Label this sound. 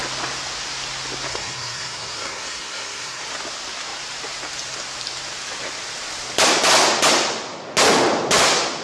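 firecracker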